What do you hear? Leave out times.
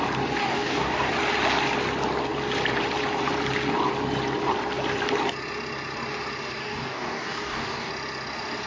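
A sailboat under way on its engine, with water rushing along the hull over a steady hum.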